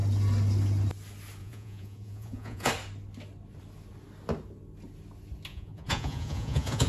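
Indesit dishwasher running with a steady hum, cut off abruptly about a second in. Then a sharp click as the door latch releases, a smaller knock, and a burst of rattling and clinking near the end as the door is opened onto the racked dishes.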